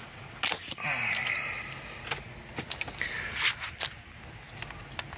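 One sharp click less than a second in, then several lighter clicks and taps: glow plug connectors and pliers being handled on the engine.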